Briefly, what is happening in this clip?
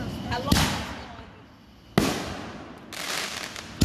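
Aerial fireworks going off.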